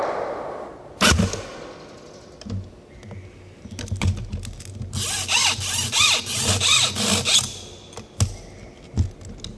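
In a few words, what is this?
gunshot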